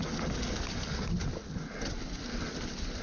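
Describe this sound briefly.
Mountain bike riding fast down a dirt trail covered in dry leaves: steady tyre rumble and wind on the microphone, with sharp knocks and rattles from the bike over bumps.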